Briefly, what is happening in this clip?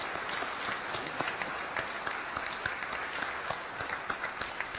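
A large audience applauding.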